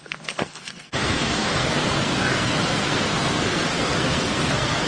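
Footsteps on a dirt path for about a second, then an abrupt change to the steady rush of a small creek cascade pouring into a pool.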